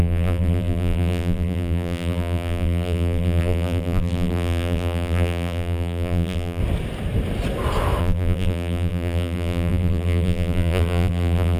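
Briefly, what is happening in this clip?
Steady wind rush and buffeting on a helmet-mounted camera's microphone as a short-track speed skater skates laps at speed.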